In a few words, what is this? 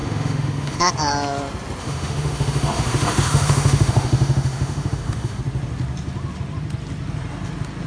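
engine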